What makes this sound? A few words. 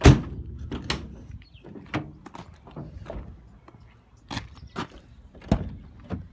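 van door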